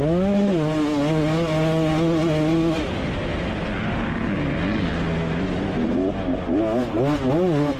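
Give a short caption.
2024 KTM SX 250 two-stroke motocross engine ridden hard, revving up and dropping back over and over as the throttle opens and shuts around the track.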